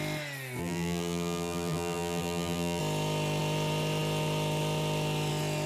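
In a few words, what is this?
brush cutter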